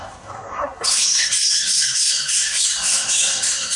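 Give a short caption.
A dog whining and giving short, high yips now and then.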